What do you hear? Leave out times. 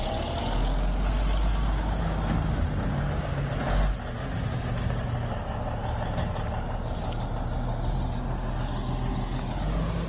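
Heavy diesel truck engine, the Cummins N14 Plus inline-six of a Western Star dump truck, running steadily while the dump body is lowered.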